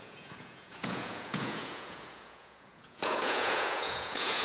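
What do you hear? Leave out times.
Squash ball hit by rackets and struck against the court walls: about six sharp cracks, each ringing off in the court's echo.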